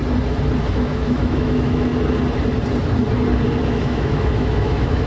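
Inside an airport people-mover train car while it runs: a steady rumble with an even, unchanging hum.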